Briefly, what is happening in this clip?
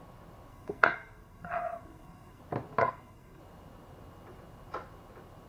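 Scattered plastic and metal clicks and knocks from hands working at the side frame of a stripped-down HP LaserJet M401dn printer, handling its wiring connectors and parts.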